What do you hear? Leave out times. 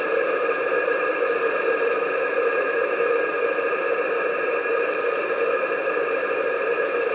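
Live-steam model boiler and Maxwell Hemmens Max 11 steam engine running at low pressure (about 30 psi), giving a steady hiss and hum that the owner calls quite loud.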